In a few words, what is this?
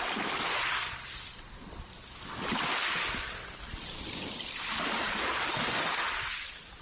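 ocean waves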